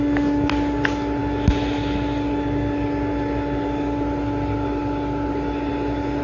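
A steady hum, one low tone with fainter higher overtones above it, with two sharp clicks, one about half a second in and a louder one about one and a half seconds in.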